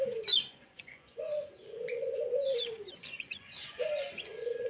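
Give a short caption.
Outdoor birdsong.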